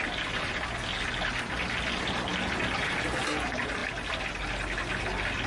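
Hot oil in a large street-stall deep-fry pan bubbling and sizzling in a dense, steady crackle, over a low steady hum.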